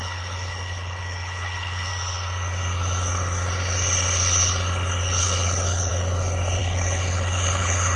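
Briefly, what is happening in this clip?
Challenger MT865C tracked tractor's Caterpillar C18 diesel engine droning steadily under load as it pulls a Kinze 3600 corn planter, with a thin steady whine above it. The drone grows steadily louder as the tractor approaches.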